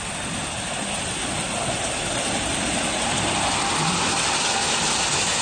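Automatic rollover car wash running: its rotating brushes and water spray make a steady rushing noise that grows louder, turning hissier from about three seconds in.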